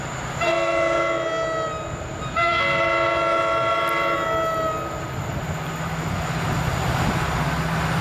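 Multi-tone air horn of an approaching NJ Transit diesel commuter train, sounded in two long blasts: one from about a half to one and a half seconds in, and a longer one from about two and a half to four and a half seconds in. After the horn, the diesel engine's rumble and the rail noise grow as the train draws near.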